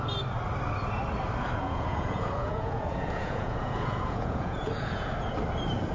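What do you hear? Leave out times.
Royal Enfield Himalayan's single-cylinder engine running steadily under way, a fast, even low thudding of exhaust pulses, with street traffic noise around it.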